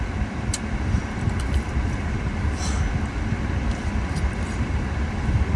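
Steady low rumble of a car's cabin with a faint even hiss, and a small click about half a second in.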